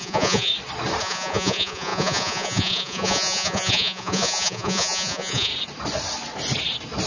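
Paper food-box forming machine running at a steady cycle: a short hiss of air about once a second, with mechanical clatter from the forming station between the hisses.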